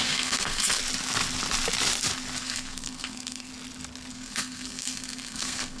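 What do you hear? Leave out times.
Plastic bubble wrap crinkling and rustling as it is pulled off a bottle by hand: soft scattered crackles with a few sharper snaps.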